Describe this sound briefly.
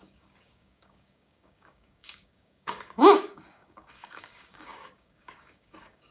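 Close-miked sounds of a person eating noodles and side dishes: chewing and biting.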